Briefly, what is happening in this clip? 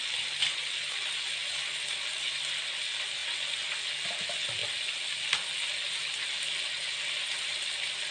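Chicken and chicken feet in spice sauce sizzling and simmering steadily in a wok, an even crackling hiss with a few brief pops.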